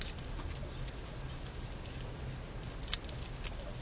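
Light scattered ticks and scrapes of a bare copper wire being handled and pressed against the screw terminals of a plastic switchboard.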